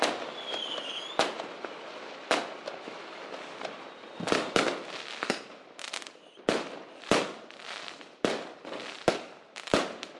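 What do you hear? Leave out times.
Backyard fireworks going off: a fast, irregular run of sharp bangs and cracks, with several short whistles that fall in pitch.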